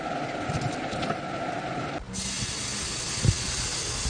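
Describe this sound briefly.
A knife chopping through pineapple rind onto a wooden cutting board, a few sharp knocks.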